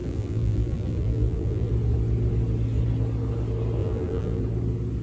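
Steady low drone of a fishing boat's diesel engine under way, heard across open water.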